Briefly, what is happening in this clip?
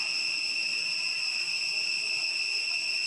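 Continuous shrill drone of calling insects, one steady high-pitched tone that never pauses or changes.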